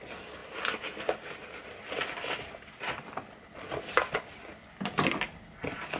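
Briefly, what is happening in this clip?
Light rustling and scattered soft clicks of makeup items being handled and packed into a soft cosmetics bag, with the bag's fabric lining rustling.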